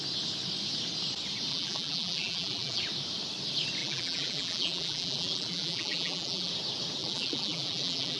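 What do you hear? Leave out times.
Outdoor ambience: short bird chirps, some in quick little runs, over a steady high-pitched hiss.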